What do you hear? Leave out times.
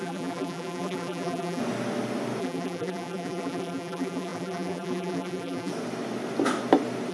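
Steady low mechanical room hum.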